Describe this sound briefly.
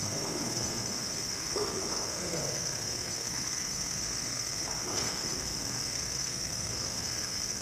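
Steady high hiss, with quiet voices speaking briefly a few times.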